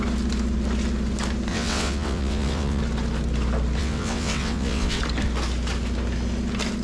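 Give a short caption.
Live Dungeness crabs clattering in a heap: many irregular crackling clicks of hard shells and legs knocking and scraping against each other as they are handled. Under them runs a steady low machinery drone.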